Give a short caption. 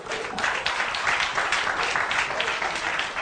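Audience applauding: dense, steady clapping from a theatre crowd.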